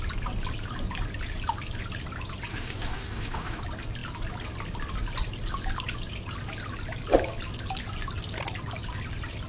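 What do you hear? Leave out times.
Kitchen knife dicing a tomato on a wooden cutting board: light, irregular taps of the blade on the board over a low hum.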